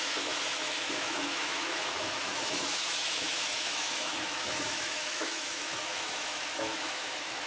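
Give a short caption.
Chopped tomatoes sizzling in hot oil with fried onions in a large aluminium pot, stirred with a wooden spoon that scrapes and now and then knocks against the pot.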